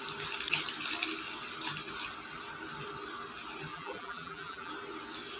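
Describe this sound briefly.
Close-up chewing and wet mouth smacks from eating a burger, with many small clicks.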